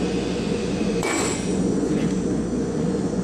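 A single sharp metal-on-metal strike on a steel anvil about a second in, ringing briefly with a high tone, over a steady low hum.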